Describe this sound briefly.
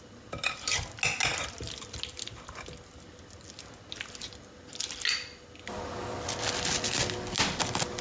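A metal spoon stirs a thick mix of chicken, potato chunks and yogurt in a glass bowl.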